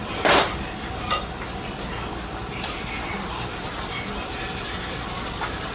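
Fries fresh from the deep fryer being seasoned: a sharp knock about half a second in and a lighter tap just after, then faint rubbing and rustling.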